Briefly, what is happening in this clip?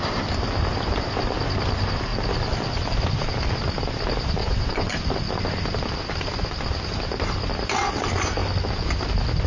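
Steady rain-and-forest background with a continuous high-pitched drone, broken by a few sharp clicks and taps as a mosquito coil is handled over a metal camp table.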